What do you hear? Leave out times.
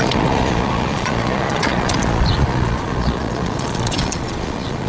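Irregular sharp light clicks and taps, a dozen or so.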